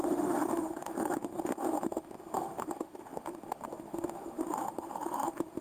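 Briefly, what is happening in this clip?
Petrol generator engine of an electrofishing unit running steadily, muffled as heard through the water by an underwater camera, with frequent knocks and clicks.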